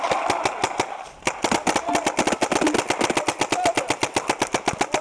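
Dye NT11 paintball marker firing: a few scattered shots, then about a second and a half in a fast, steady stream of about ten shots a second.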